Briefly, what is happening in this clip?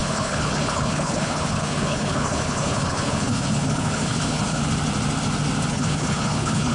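Combine harvester running while it cuts barley: a steady drone of engine and threshing machinery.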